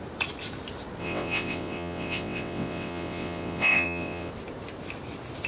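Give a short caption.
Steel pistol parts of a Heckler & Koch P30L being handled and wiped with an oily cloth: soft knocks and rubbing.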